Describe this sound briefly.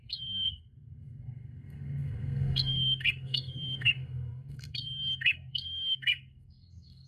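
A prenjak, a small tailorbird-like songbird, singing in loud repeated bursts of three or four sharp, high chirps, with a short pause between bursts and a couple of longer gaps.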